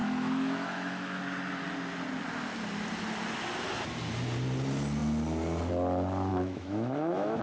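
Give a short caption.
Modified cars pulling out of a junction and accelerating away one after another.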